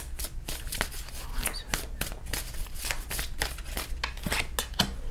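A deck of tarot cards being shuffled by hand: a quick, uneven run of small card clicks.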